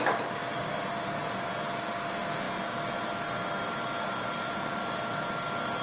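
Steady roar of a glassblowing studio's furnaces and ventilation, with a few thin whining tones running through it. A faint knock about a third of half a second in.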